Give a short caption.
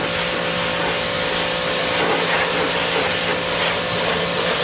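Electric pressure washer running steadily, its water jet hissing as it sprays the metal body and deck of a stand-on mower.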